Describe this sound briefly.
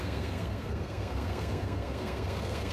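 Storm wind buffeting a phone's microphone with a steady low rumble, over an even rushing hiss of heavy rain and floodwater.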